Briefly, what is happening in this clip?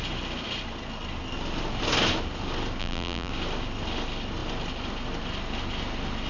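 1978 Berliet PR100 MI city bus's diesel engine idling steadily.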